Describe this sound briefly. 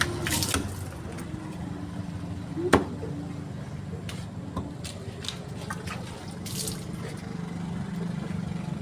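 Cleaver chopping chicken on a round wooden chopping block.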